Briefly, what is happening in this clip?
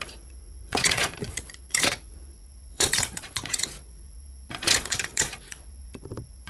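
A clothes hanger knocking and clattering against metal.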